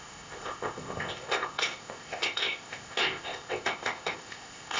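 Gear train of a wooden reproduction Antikythera mechanism being turned by hand at its side knob: its cogwheels click and clack irregularly as they rotate. The owner finds the gearing badly attached and not built for turning.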